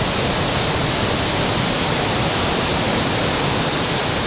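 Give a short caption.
The Falcon 9 first stage's nine Merlin 1D rocket engines at full thrust just after liftoff. The exhaust makes a loud, steady, rushing noise with no distinct tones.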